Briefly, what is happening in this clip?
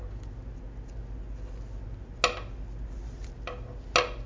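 Irregular light clicks and taps from handling a dreamcatcher hoop and ribbon while knots are tied in the web, about ten in all.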